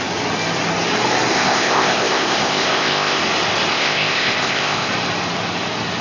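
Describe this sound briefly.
A car passing on wet pavement.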